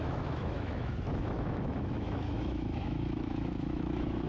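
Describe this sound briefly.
Camera drone's propellers buzzing steadily, the pitch wavering slightly as it flies.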